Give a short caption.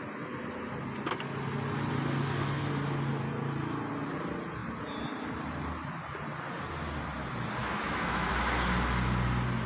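Motor vehicle engine running nearby, its pitch rising and falling.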